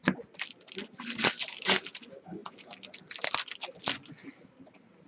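A foil hockey card pack wrapper being torn open and crinkled, in two bouts of irregular sharp crackles, as the cards are taken out.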